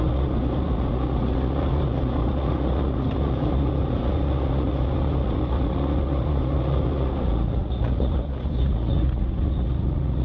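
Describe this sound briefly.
Off-road vehicle engine running steadily while riding a trail, its note dropping and picking up again a few times as the throttle changes.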